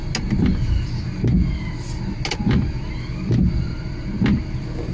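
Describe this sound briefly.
Peugeot 308 1.6-litre engine idling, heard from inside the cabin.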